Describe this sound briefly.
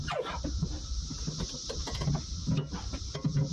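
Cicadas droning steadily in a high continuous buzz, with scattered light clicks and knocks from handling tools and parts on the mower's metal deck.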